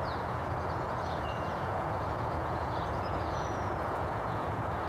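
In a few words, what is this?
bird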